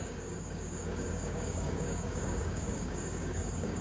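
Crickets chirping steadily in an even, pulsing high trill, over a low steady hum.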